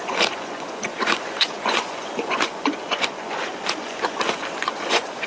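Someone biting into and chewing a Korean melon (chamoe) with its skin on: a run of irregular crunches, the sharpest about one and a half seconds in.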